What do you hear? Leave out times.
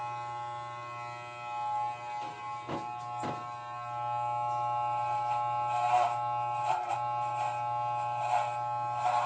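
Electric hair clippers switched on and buzzing steadily while shaving a head. Frequent short rough crackles come through as the blades cut through thick hair at the nape.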